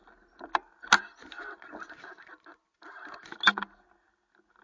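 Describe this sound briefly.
A bike and its handlebar camera rattling and knocking over a bumpy dirt trail, above a steady low hum.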